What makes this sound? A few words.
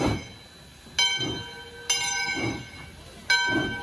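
steam locomotive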